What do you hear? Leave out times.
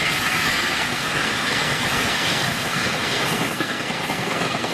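Long container freight train passing at speed, with a dense rumble and wheel clatter on the rails.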